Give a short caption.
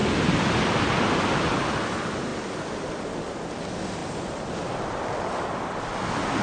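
Ocean surf.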